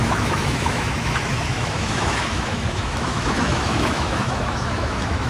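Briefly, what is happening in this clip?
Steady outdoor wind buffeting the microphone, with small waves lapping on a sandy river shore.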